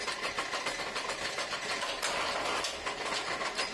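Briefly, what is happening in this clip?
Workshop forming machine for U hooks running steadily, with many short metallic clanks as steel rods are shaped in its dies.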